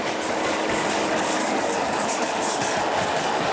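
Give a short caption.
Škoda-built class 163 electric locomotive hauling a passenger train past, wheels clattering over the rail joints under a steady rumble.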